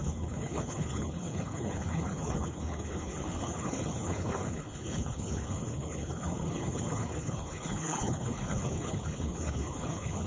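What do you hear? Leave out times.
A drone's electric motors and propellers running steadily in flight, heard close up from a camera mounted on the drone. The sound is a constant high whir over a low hum, with no change in pitch or level.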